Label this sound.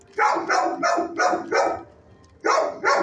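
dog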